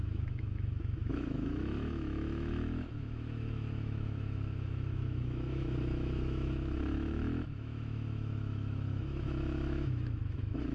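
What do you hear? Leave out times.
Yamaha Raptor 700R quad's single-cylinder engine and freshly repaired exhaust under way, the pitch climbing in each gear and dropping back at each shift or throttle lift, over and over.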